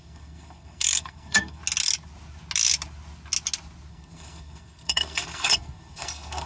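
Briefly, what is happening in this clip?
Irregular sharp metallic clinks and knocks of gloved hands and tools working on a car's underside during an oil change, over a steady low hum.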